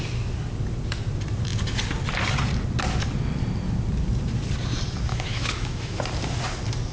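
Steady low room hum in a classroom, with scattered small clicks and a few brief paper rustles from a paperback's pages being handled and turned.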